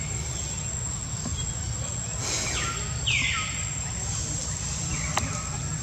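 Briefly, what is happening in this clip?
Birds calling: short whistles that each fall in pitch, repeated in irregular runs, over a steady high-pitched insect drone and a low outdoor hum.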